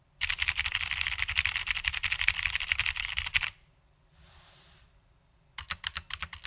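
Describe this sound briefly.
Vintage Cherry MX Blue clicky switches on an HMC C386SX mechanical keyboard with original Cherry double-shot keycaps, typed in short bursts of rapid clicking keystrokes with brief pauses between.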